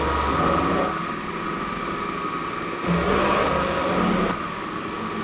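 A machine tool running steadily as it cleans up the saw-cut faces of small metal blocks, a low hum with a faint high whine. The level steps up or down abruptly about half a second in, around two and a half seconds in and again past the middle.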